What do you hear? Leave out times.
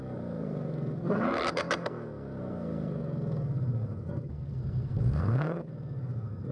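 2024 Ford Mustang Dark Horse's 5.0 L Coyote V8 through an AWE SwitchPath cat-back exhaust: it accelerates away.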